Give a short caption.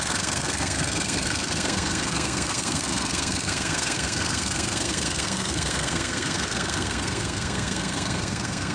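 CC 201 diesel-electric locomotive running as its train moves off.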